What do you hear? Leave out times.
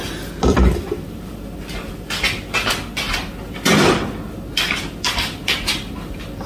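Household knocks of someone working in a kitchen.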